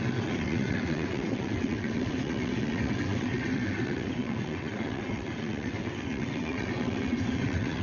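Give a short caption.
A WAP7 electric locomotive and LHB coaches of the Rajdhani Express passing at speed.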